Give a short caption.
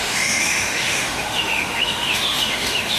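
Birds calling in a forest soundscape.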